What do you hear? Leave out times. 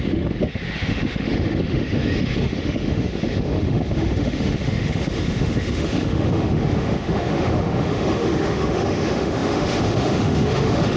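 Airbus A320-214 with CFM56 turbofan engines landing: a steady jet rumble with a faint high whine that falls slightly in pitch as it approaches.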